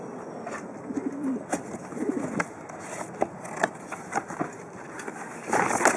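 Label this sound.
pigeon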